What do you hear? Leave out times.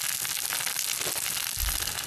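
An egg frying in a hot carbon steel pan.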